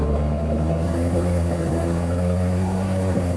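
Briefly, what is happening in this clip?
Interior of a 2006 New Flyer D40i diesel city bus under way: a steady engine and drivetrain drone over road noise, with faint rattles and squeaks.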